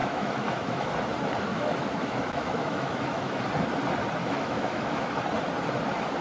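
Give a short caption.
Steady rush of a mountain stream and waterfall.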